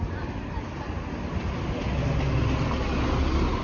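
A car driving past on a wet street, its engine rumble and tyre hiss swelling to a peak in the second half and easing off near the end.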